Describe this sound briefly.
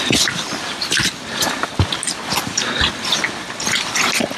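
Footsteps of hikers in rubber gumboots on a muddy trail: an irregular run of squelches, clicks and knocks, with rustling of gear and vegetation.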